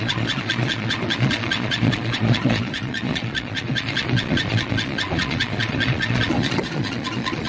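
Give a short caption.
Jaw-type rock crusher running: a steady machinery drone with a rapid, even clatter, with no pause or change.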